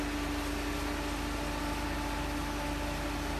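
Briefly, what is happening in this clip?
Heavy machinery engines of the coiled tubing rig running with a steady hum and a held tone.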